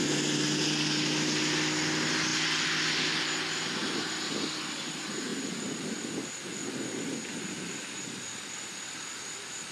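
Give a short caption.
Boeing C-17 Globemaster III's four turbofan engines heard from the ground as the jet passes overhead.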